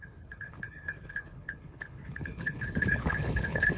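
A flock of sheep walking over dry, stony ground, their hooves shuffling and clicking, louder from about halfway. Through it a small bell clinks over and over at one pitch.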